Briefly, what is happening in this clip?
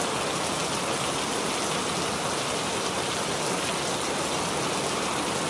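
Steady rain, an even hiss of falling rain with no thunder.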